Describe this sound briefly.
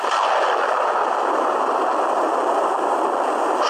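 Thunder.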